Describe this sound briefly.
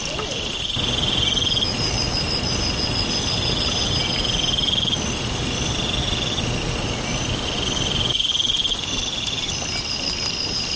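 Crickets chirping in a night forest.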